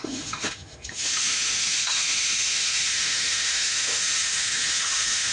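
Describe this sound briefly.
A spoon clinks and scrapes against a metal camping pan several times in quick, irregular strokes.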